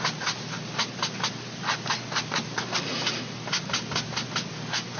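Sponge dabbing ink onto cardstock: faint, quick taps, about three or four a second.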